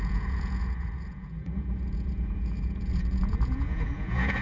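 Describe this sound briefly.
Tuned Toyota Supra MKIV 3.0-litre straight-six with a big single Turbonetics T76 turbo, pulling hard with the revs climbing.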